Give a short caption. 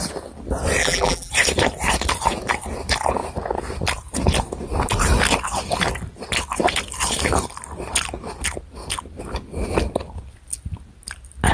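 Close-miked bites into a raw apple and sloppy, crunchy chewing.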